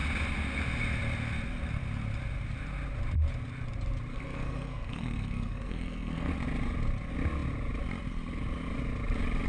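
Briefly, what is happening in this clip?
Off-road motorcycle engine running as the bikes ride a rough dirt trail, with a few sharp knocks along the way.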